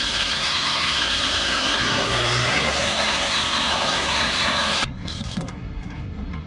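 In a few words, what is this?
power drill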